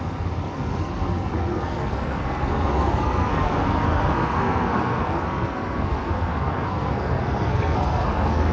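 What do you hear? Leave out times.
Road traffic on a multi-lane road: a steady hiss of tyres and engines that swells several times as vehicles pass close by.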